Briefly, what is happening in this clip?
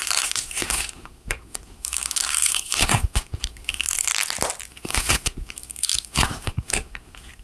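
A dried clay cake slice being broken up by hand: two sharp cracks.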